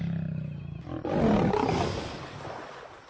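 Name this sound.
lion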